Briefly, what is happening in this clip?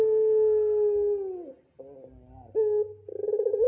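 White Barbary dove (puter pelung) cooing.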